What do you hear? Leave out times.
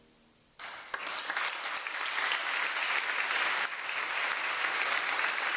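The last chord of the piano and brass fades out.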